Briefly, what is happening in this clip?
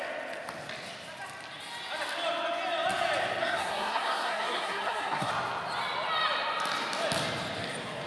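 Shouting voices echoing in an indoor sports hall during a futsal match, with the ball's knocks off feet and the court floor cutting through.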